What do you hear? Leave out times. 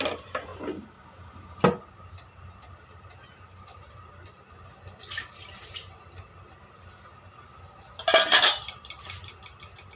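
Metal and glass cookware clinking: a utensil knocking against a stainless steel pot and a glass lid being set on it. Scattered sharp knocks and clinks.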